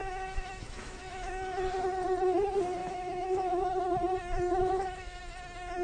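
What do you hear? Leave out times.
Mosquito whining: a steady high hum that wavers slightly in pitch and grows louder, as if coming closer.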